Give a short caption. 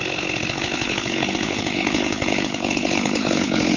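Stihl MS462 two-stroke chainsaw running at high speed.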